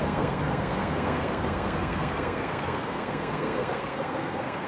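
Tram running noise heard from on board: a steady rumble and hiss, the low rumble easing off after about three and a half seconds as the tram slows toward a stop.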